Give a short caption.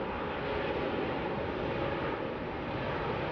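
Airbus A340's four CFM56 turbofans at takeoff thrust during the takeoff roll and rotation.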